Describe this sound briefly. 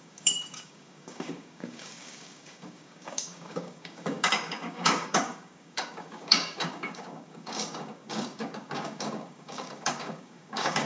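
Hand ratchet and wrench clicking and clattering in irregular short runs as the light bar's mounting bolts are tightened behind the bumper.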